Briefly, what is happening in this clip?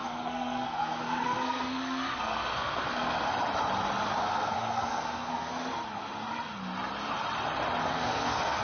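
Ford Falcon sedan doing a burnout: the engine is held at high revs, its pitch stepping up and down as the throttle is worked, over a continuous tyre screech.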